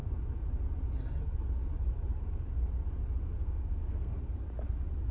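Engine and road rumble of a small delivery truck moving off, heard from inside the cab: a steady low drone. A short click near the end.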